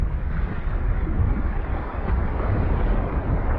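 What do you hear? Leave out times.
Wind buffeting the microphone over the steady rush of water along the hull of a 2000-class sailing dinghy under way.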